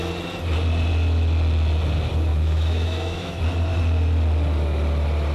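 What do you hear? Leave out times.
BMW K1100LT's inline four-cylinder engine running under way, its note rising and falling with the throttle and dropping away briefly several times.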